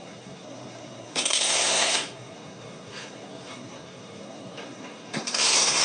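Electric arc welding on a steel frame: two short bursts of welding crackle, each about a second long, the first about one and a half seconds in and the second near the end.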